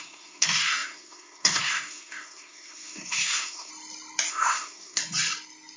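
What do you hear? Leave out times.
Spatula scraping and clacking against a frying pan as shredded potatoes are stirred and tossed, irregular knocks over a steady sizzle.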